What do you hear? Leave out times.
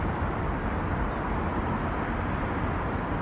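Steady low rumble of distant road traffic, with no clear birdsong.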